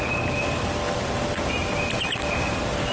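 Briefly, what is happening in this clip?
Pine siskin pecking and cracking seeds in a plastic feeder tray right beside the microphone: scattered sharp ticks and crunches.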